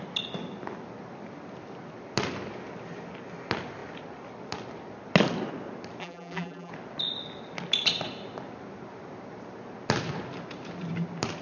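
A volleyball being struck and bouncing on a hardwood gym floor: sharp, echoing smacks about every one to three seconds, the loudest about five and ten seconds in. Sneakers squeak on the court near the start and again about seven to eight seconds in.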